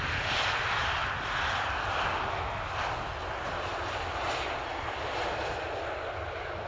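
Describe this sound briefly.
Boeing 737-800 landing.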